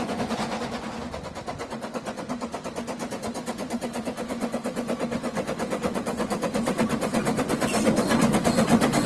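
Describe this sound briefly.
Narrow-gauge steam locomotives working trains past at close range, a rapid, continuous chuffing from the exhaust over a steady hum, its loudness shifting from one take to the next.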